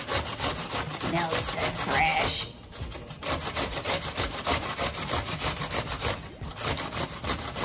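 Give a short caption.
A cucumber being grated on a stainless-steel box grater.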